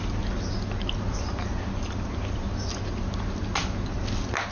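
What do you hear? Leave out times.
Seafood shells being picked apart and eaten by hand: scattered small cracks and clicks of shell.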